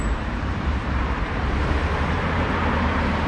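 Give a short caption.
Road traffic.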